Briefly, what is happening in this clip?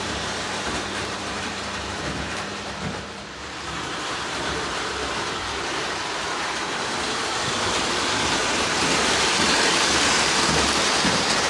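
Lionel O gauge Scout steam locomotive running on three-rail tinplate track: a steady rattling rumble of wheels on rail over a low motor hum.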